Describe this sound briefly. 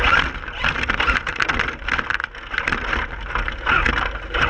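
Traxxas Stampede RC truck driving over grass and sidewalk, heard from a GoPro mounted on its front: a loud rumble with wind on the microphone and many rattles and knocks as the truck bounces.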